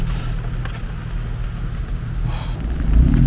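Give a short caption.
Jeep Wrangler's V6 engine running, heard from inside the cabin.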